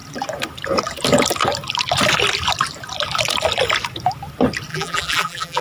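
Water trickling and dripping around a small wooden outrigger canoe, with scattered small clicks and knocks from hands working a fish off a handline hook.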